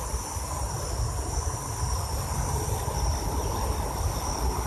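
Steady chorus of night-singing insects, a constant high-pitched trilling, over a low rumble.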